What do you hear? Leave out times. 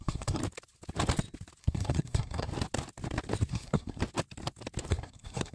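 Irregular knocks and thumps of split firewood sticks being carried, dropped and stacked, mixed with footsteps, with a few short pauses.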